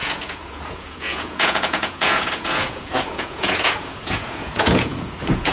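Irregular knocks, clicks and rattles as someone walks through a travel trailer's interior, with footsteps on its floor and handling of its fittings. The sharpest knock comes just before the end.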